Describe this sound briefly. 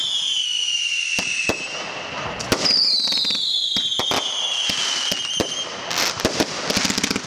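Fireworks going off in quick succession.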